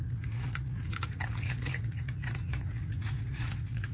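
Raccoons crunching and chewing food close to the microphone: an irregular run of small, crisp crunches over a steady low hum.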